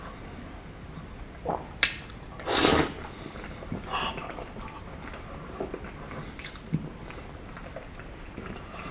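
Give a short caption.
Close-up chewing and mouth sounds of a man eating a creamy dish of penne with béchamel and peas, as scattered soft wet clicks. A few louder, longer mouth noises come through.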